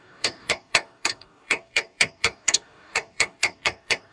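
Claw hammer tapping a steel transfer punch, about fifteen light, quick strikes at roughly four a second, some with a brief metallic ring, stopping just before the end. The punch is turned between blows to mark the centre of a broken bolt in the engine block for drilling.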